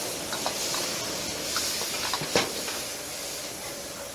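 Food hissing and sizzling in a steaming wok over a gas burner, with a metal ladle scraping and knocking against the wok in a few light clicks and one sharp clank about two and a half seconds in.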